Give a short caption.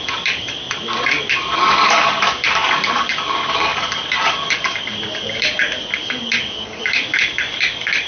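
Miniature remote-control toy car's small electric motor and plastic gears whirring in short spurts as it drives on a tile floor.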